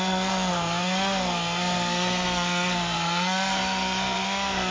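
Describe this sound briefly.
Two-stroke carving chainsaw running at high revs, cutting lines into wood. The engine's pitch holds steady.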